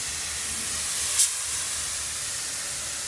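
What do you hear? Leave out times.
Compressed-air gravity-feed paint spray gun spraying paint onto a car body panel: a steady hiss of air and atomised paint.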